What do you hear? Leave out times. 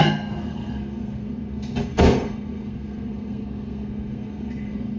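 Over-the-range microwave oven door being opened and shut.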